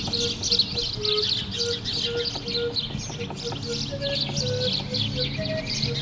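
Many birds chirping rapidly and without a break, high-pitched, with a string of short, lower notes stepping up and down in pitch underneath.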